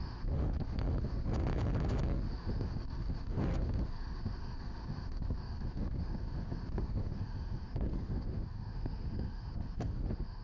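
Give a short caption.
Motorcycle riding at road speed, heavy wind rush on the microphone with the engine underneath.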